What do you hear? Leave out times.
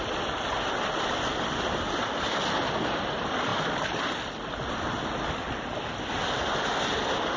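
White water of a river rapid rushing and splashing around a boat's bow as it runs through the rapid, a steady loud noise.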